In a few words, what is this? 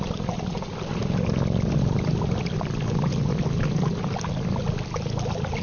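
running water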